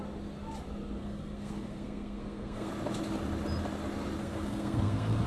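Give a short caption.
Steady low machine hum of kitchen equipment.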